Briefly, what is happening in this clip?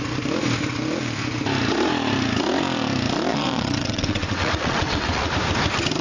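Motorcycle engines running in several short clips cut one after another.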